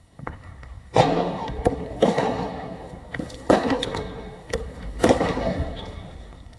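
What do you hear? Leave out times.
Soft tennis rally in a gymnasium: four sharp racket-on-ball hits, each ringing on in the hall's echo.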